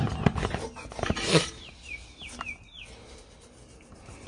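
Stiff plastic brush scrubbing caked dirt off a Poulan push mower's engine, scratchy strokes for about the first second and a half. Then a bird chirps four short falling notes.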